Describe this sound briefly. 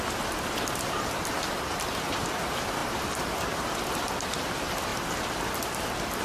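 Steady rain falling: a dense, even hiss of rain on surfaces, dotted with many small, sharp ticks of individual drops.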